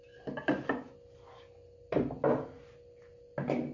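Wooden boards knocking against a wooden fixture and the table saw's metal top as they are stood upright and set in place by hand: three short clusters of clunks, the loudest about two and a half seconds in.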